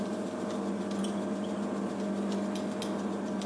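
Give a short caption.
Bernardo bench metal lathe running with a steady motor and gear hum while a drill bit in the tailstock chuck bores into the spinning part, with scattered ticks and one sharp click from the cut.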